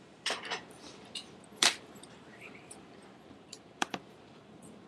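A handful of sharp clicks from a computer being operated, scattered irregularly, the loudest a little under two seconds in and a quick pair near the end.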